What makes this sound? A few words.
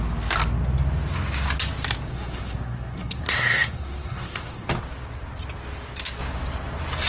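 electric screwdriver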